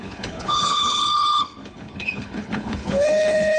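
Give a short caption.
Narrow-gauge saddle-tank steam locomotive pulling its train away.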